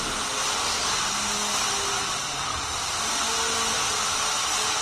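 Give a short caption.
Steady whirring, fan-like rushing noise that does not change, with faint voices underneath.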